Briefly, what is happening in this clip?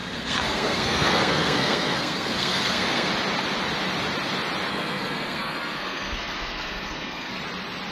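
Small waves breaking and washing up on a sandy beach.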